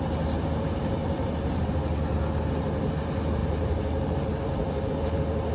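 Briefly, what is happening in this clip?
Combine harvester running steadily as it cuts rice paddy, with a deep engine hum under the rattle of the machinery.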